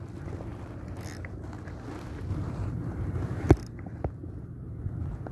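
Spinning reel being cranked during a lure retrieve, a steady low whirr of its gears against wind on the microphone, with a sharp click a little before four seconds in.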